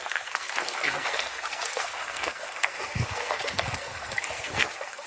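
Hands working in shallow stream water: sloshing and splashing, with small sharp knocks and cracks as golden apple snails are crushed for fish-trap bait. A few heavier, duller splashes come about two and a half to four and a half seconds in.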